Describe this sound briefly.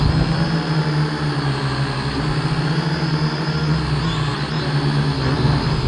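A multirotor drone's electric motors and propellers whir steadily in low flight, heard from the camera mounted on its frame.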